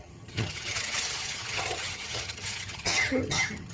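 Plastic bag crinkling and rustling as a crab is handled and laid down on it, with two short, louder bursts about three seconds in.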